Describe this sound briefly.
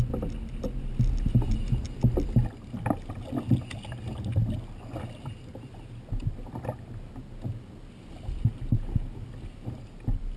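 Ocean water lapping and sloshing against the hull of a drifting sit-on-top fishing kayak, with scattered short knocks and bumps.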